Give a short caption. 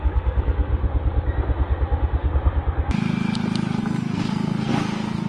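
An engine idling with a steady, evenly pulsing low throb.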